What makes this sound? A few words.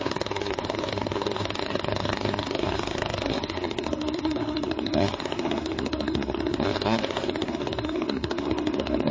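chainsaw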